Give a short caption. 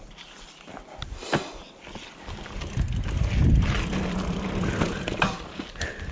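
Mountain bike going downhill on a rough trail: the bike rattles and clicks over bumps.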